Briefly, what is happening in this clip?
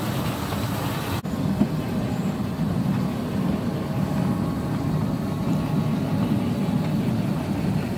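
Ride-on miniature garden railway train running along its track, a steady rumble of wheels and locomotive heard from a trailing passenger car.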